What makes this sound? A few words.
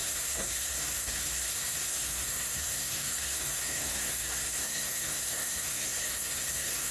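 kitchen faucet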